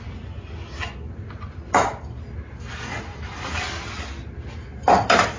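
A metal square handled on pine boards: a sharp knock about two seconds in, a stretch of scraping as it slides across the wood, then two quick knocks near the end.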